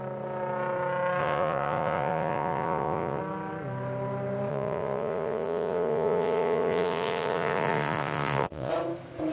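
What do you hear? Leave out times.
A car engine running on the circuit.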